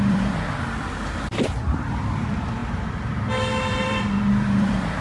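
A car horn sounds over passing street traffic: the tail of one honk at the start and a full honk about three and a half seconds in. A single sharp knock about one and a half seconds in is the loudest sound.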